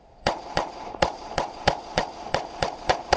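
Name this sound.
pistol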